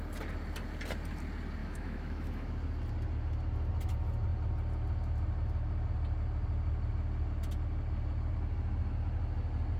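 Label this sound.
engine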